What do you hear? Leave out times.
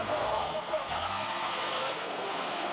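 An off-road 4x4's engine revving under load as it is driven through deep mud.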